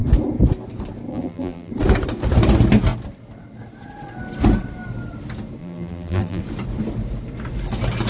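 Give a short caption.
Domestic pigeons flapping their wings in bursts as they flutter onto a hand to feed.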